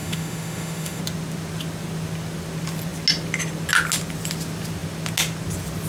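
A few sharp clicks and clinks of plastic lipstick tubes and caps being handled, spread over the second half, over a faint steady hum.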